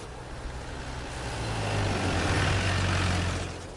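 Jeep-style SUV's engine running with a steady low drone; a rush of noise swells about two seconds in and dies away near the end.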